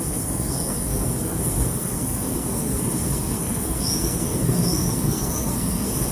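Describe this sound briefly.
Outdoor evening ambience.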